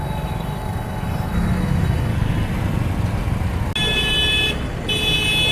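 Street traffic heard from a moving vehicle: a steady engine and road rumble, with a vehicle horn honking twice near the end, each blast under a second long.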